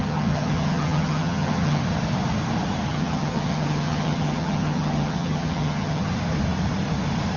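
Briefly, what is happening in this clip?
Steady rushing noise of wind on the microphone and small waves washing over a shallow sandy beach, even throughout with no distinct events.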